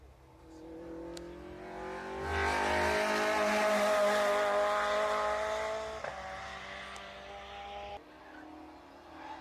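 A motor vehicle's engine rising in pitch, holding high and loud for a few seconds, then easing off.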